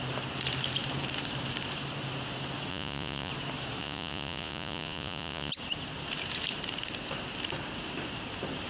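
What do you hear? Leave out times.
Yellow-rumped warbler bathing in a shallow pool, beating its wings in the water: bursts of small spattering splashes.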